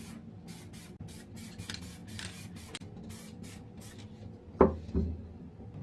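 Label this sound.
spray can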